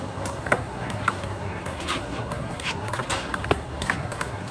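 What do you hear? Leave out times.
Table tennis balls clicking off bats and tables in scattered, irregular taps over a steady outdoor background.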